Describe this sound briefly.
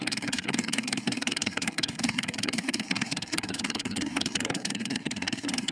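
1980 Kawasaki KZ750 twin's air-cooled parallel-twin engine running steadily after a kick start.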